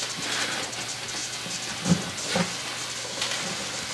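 Steady hiss of steam escaping from a steam needle inserted through a hole at a fret into an acoustic guitar's neck joint, softening the glue for a neck reset. Two faint short sounds come about halfway through.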